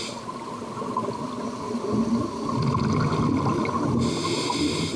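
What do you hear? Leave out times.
Open-circuit scuba regulator breathing heard underwater.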